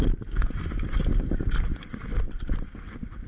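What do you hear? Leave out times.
Wind buffeting the microphone of a camera riding on a mountain bike, with the bike rattling and knocking over a rough dirt track.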